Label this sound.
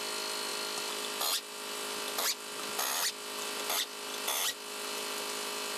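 power tool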